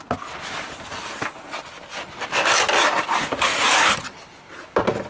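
A cardboard software box and its contents being handled: rubbing and scraping, loudest from about two to four seconds in, with a few small clicks and a knock near the end.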